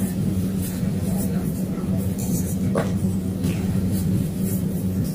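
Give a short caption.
Reformed gym chalk blocks crumbling in the hands, soft dry crunches and crackles with powder sifting down into a tub of loose chalk. A steady low hum sits underneath.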